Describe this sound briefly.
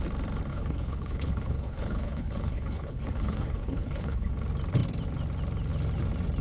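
Boat's gasoline engine running steadily, a low drone, as the boat is driven in circles under power.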